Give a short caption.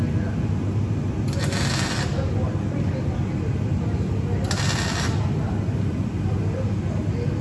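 Steady low machine hum.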